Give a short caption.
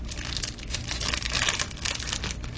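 Small clear plastic packaging bag crinkling and rustling as it is handled and opened by hand.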